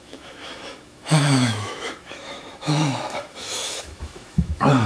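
A man gasping and groaning in pain from the burn of the Paqui One Chip Challenge chip: three short falling groans about a second and a half apart, each with hard breathing through the mouth. There are a few soft thumps between the last two.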